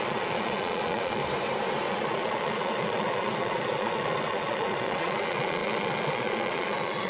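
Television static: a steady hiss of white noise, easing down a little near the end.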